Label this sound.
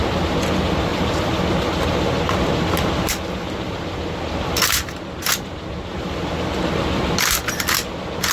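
rifle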